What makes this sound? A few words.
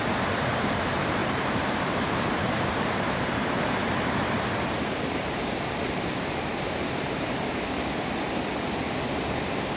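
river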